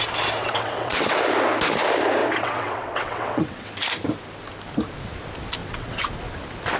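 Shotgun shots at clay targets: two blasts close together about half a second in, each trailing off in a short echo. Sharper, smaller cracks follow, and another blast comes near the end.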